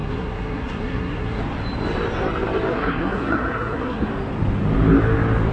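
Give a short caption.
Road traffic from a busy city road below: a steady low rumble.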